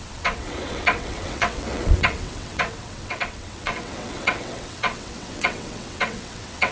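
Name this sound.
ticking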